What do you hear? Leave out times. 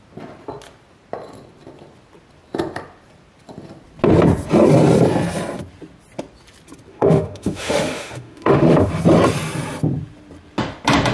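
Plastic bags of dried herbs crinkling and rustling, with knocks and clinks as a cut-glass jar and tins are handled on a wooden table. The sounds come in separate bursts with pauses between them, and the later ones carry heavier thuds.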